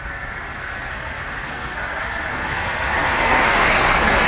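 Road traffic: an approaching vehicle's tyre and engine noise growing steadily louder, then stopping abruptly near the end.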